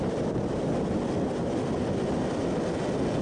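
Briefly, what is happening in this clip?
Triumph Sprint ST 1050 three-cylinder engine running at a steady cruise, mixed with wind rushing over the microphone while riding.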